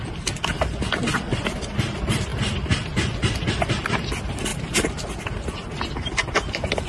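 Puppies suckling at their mother's teats: soft, irregular wet sucking and smacking clicks, with a few sharper clicks about six seconds in.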